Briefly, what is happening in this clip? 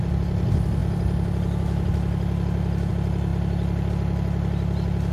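HAIHONG CTX8010 mini excavator's engine running steadily.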